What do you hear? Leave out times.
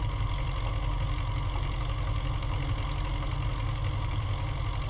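Cessna 150M's four-cylinder air-cooled Continental O-200 engine and propeller running at low taxi power, a steady low drone that swells slightly now and then.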